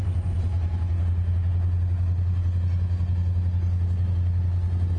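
Diesel freight locomotive's engine giving a steady, deep, rapidly pulsing drone as it pulls its train past.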